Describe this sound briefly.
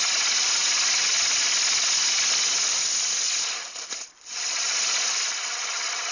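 Catherine wheel firework burning.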